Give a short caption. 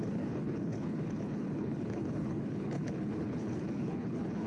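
Steady cabin roar of a Boeing 737-800 on final approach, the CFM56 engines and rushing airflow heard from a window seat over the wing.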